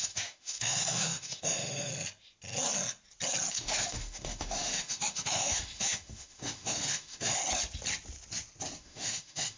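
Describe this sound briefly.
A small dog play-growling in repeated bursts with short pauses between them.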